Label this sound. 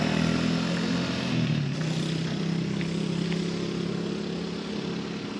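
vehicle engine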